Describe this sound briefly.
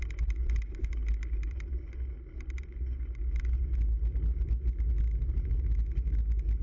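Cyclocross bike ridden over bumpy grass and dirt, heard from a camera on the handlebars: a constant deep rumble of wind and tyres on the microphone, with many small clicks and rattles from the bike.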